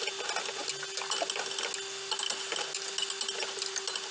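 A screwdriver turning a bed-levelling screw on a Prusa i3 3D printer, making rapid, irregular small clicks and ticks while the bed height is adjusted against a sheet of paper under the nozzle. A steady hum runs underneath.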